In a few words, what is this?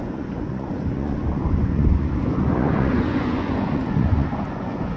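wind and traffic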